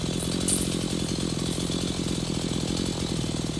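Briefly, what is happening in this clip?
A petrol chainsaw running steadily.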